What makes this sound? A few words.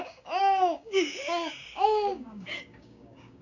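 baby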